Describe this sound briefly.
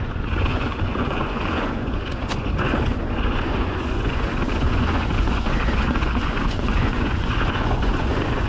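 Mountain bike riding a dirt trail, with steady wind rumble on the microphone over tyre noise.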